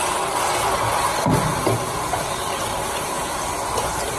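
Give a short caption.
Water running steadily into a plastic tub and splashing around.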